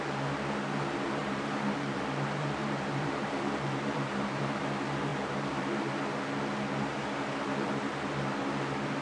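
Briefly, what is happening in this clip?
Electric fan running steadily: an even rush of air with a low motor hum underneath.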